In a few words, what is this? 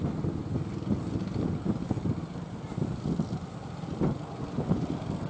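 boat engine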